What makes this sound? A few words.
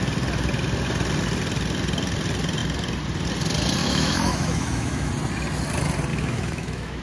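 go-kart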